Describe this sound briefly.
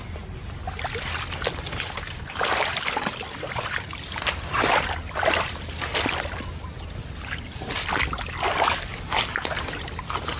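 Footsteps sloshing through shallow water and wet grass, an irregular run of splashes and swishes.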